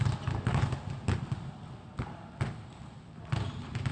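Two basketballs being dribbled at once on a wooden court floor, each bounce a sharp thud. The bounces come roughly every half second, thin out in the middle, then pick up again near the end.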